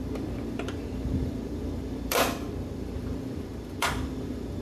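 Two sharp clicks about a second and a half apart from an electric range's surface-burner control switch as its knob is turned.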